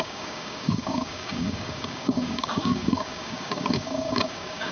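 A baby macaque chewing and smacking its lips on food, a string of irregular soft clicks and crunches.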